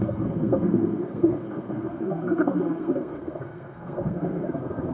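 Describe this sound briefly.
Underwater water noise inside an aquarium tank.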